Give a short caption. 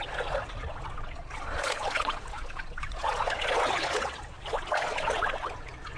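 Lake water splashing and lapping as a person wades in and swims.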